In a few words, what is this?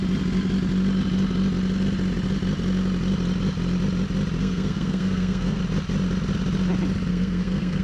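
motor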